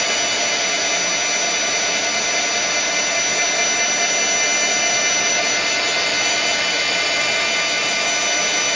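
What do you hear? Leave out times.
Handheld heat gun running steadily, its fan blowing an even rush of air with a faint high whine, as it heats a polymer clay piece to crackle its surface.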